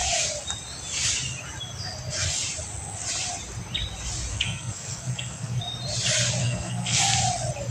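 Rabbit chewing a dry, yellowed leaf, a soft crunching that comes in short bursts about once a second.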